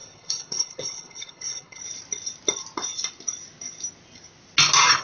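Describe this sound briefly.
Kitchen handling sounds around a metal tray of chopped vegetables: faint crinkling and ticking as ground spices are shaken from a small packet onto the vegetables.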